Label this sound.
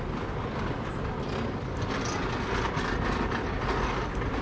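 vehicle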